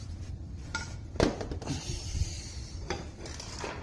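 A few sharp clicks and knocks, the loudest about a second in, with rustling hiss between them: handling and movement noise while someone moves about with the camera.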